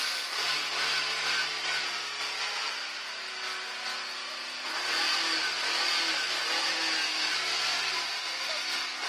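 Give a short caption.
Hyundai Accent's four-cylinder engine running at raised revs while it burns off a Seafoam engine-cleaner treatment, blowing thick white exhaust smoke. The engine speed steps up and down a few times over a steady hiss.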